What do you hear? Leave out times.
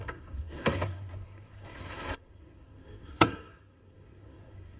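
Plastic bread bag crinkling as it is opened and slices are taken out. A few brief rustles and knocks follow.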